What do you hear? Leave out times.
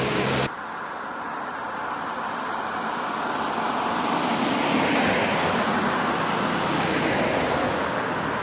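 Cars and a van driving over a level crossing one after another on a damp road.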